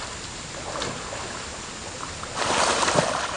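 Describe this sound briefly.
Water splashing and lapping as a wooden dugout canoe is boarded and paddled on a river.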